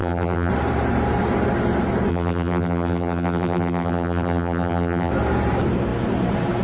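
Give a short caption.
Steady low drone of a passenger boat's engine under way, with a steady hiss over it.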